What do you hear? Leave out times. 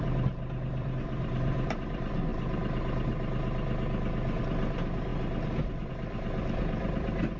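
Kubota B2650 compact tractor's three-cylinder diesel engine running steadily, heard from inside the cab.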